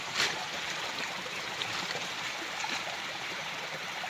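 Shallow creek water flowing over stones, a steady rushing trickle, with one brief tap about half a second in.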